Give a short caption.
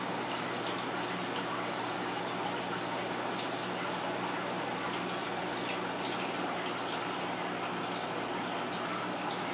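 Steady hiss with a faint low hum underneath, unchanging throughout.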